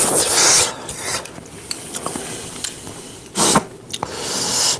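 Close-miked eating noises from a man at a meal: two rasping hisses about a second long, one at the start and one near the end, with a sharp click between them.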